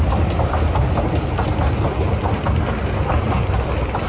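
Small wheels of a hand-pulled luggage trolley rolling and rattling, clicking about three times a second over a low rumble.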